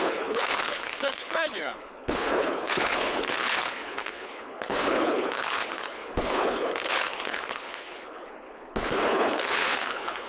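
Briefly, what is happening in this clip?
A 13-shot, 25 mm consumer firework cake firing.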